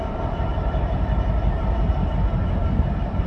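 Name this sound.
freight train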